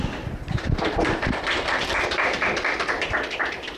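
Light applause from a small audience, many quick irregular claps thinning out and fading near the end, with a couple of low thumps about a second in.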